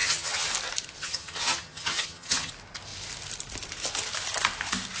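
Crinkling and rustling of a rolled diamond painting canvas, covered in plastic film, and its paper wrapping as they are unrolled and handled by hand, in a string of irregular sharp crackles.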